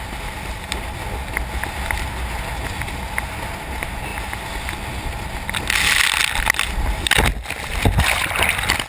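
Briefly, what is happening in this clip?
Rushing wind and churning water spray buffeting a helmet-mounted camera while being towed on a surfboard at speed behind a jet ski.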